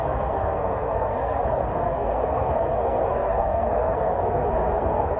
Late night at the city edge
Dark and atmospheric trains, insects and distant traffic at the rural edge of Prague.